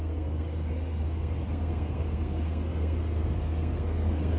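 Tata Hitachi Shinrai backhoe loader's diesel engine running with a steady low drone as the machine drives up carrying a full front bucket of soil, growing a little louder as it comes closer.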